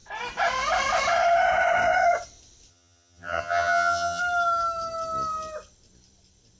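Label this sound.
rooster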